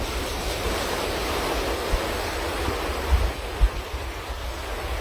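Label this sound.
ocean waves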